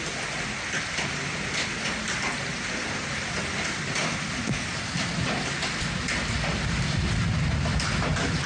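Steady rain falling, with scattered single drops tapping among the even patter.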